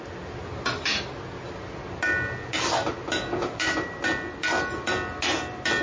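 Metal spatula clinking against a metal kadai while stirring a thick jaggery and coconut filling: a couple of soft knocks about a second in, then sharp metallic strikes about two or three a second, each ringing briefly.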